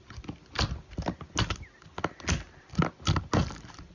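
Sticky slime mixed with cut-up plastic straw pieces being squished and pressed by hand, giving about a dozen irregular sharp pops and clicks.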